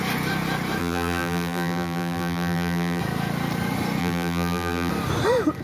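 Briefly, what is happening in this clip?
Motorcycle engine idling.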